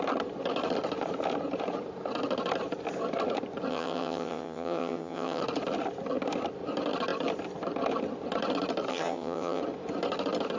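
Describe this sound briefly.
Sewer inspection camera being pulled back through a sewer pipe, its head and push cable scraping and rattling along the pipe wall.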